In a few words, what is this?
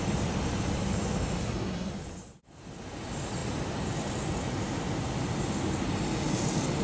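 jet engine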